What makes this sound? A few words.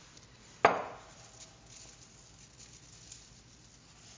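hand plane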